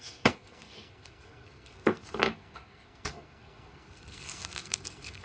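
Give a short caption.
Kitchen handling: a bowl and containers are knocked and set down on a countertop in a string of sharp clatters.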